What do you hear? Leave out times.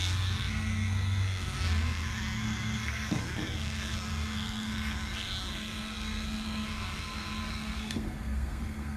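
Cordless electric hair clipper buzzing steadily as it is worked through a short fade at the back of the neck.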